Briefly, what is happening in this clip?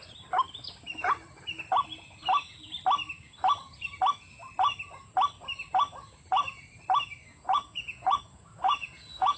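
Watercock calling.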